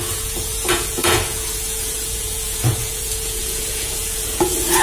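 Fried rice sizzling faintly in a non-stick pan, over a steady low hum, with two sharp taps about a second in and a few softer knocks later.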